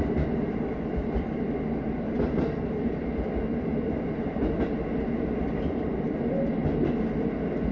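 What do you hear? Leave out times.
KiHa 54 diesel railcar running along the line, heard from inside its rear driver's cab: a steady diesel engine hum over the rumble of wheels on rails, with scattered clicks as the wheels pass over rail joints.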